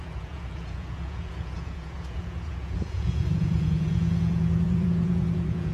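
Diesel locomotives of an approaching freight train rumbling in the distance. About three seconds in the rumble swells and a steady low drone sets in as the engines work harder, exhaust smoke thickening.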